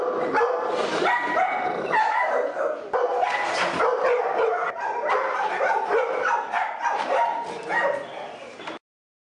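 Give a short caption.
Crated dogs barking loudly in rapid, overlapping volleys.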